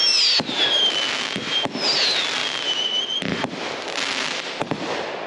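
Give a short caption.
Consumer aerial fireworks going off in quick succession: a string of sharp bangs and crackles.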